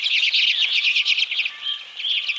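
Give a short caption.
A flock of common redpolls twittering and chattering continuously in dense, rapid, overlapping calls.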